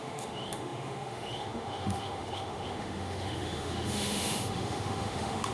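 Screwdriver driving screws into a stand fan's plastic motor cover, with a few light clicks and a brief hiss about halfway through. A bird chirps a quick run of short rising notes in the background over a steady hum.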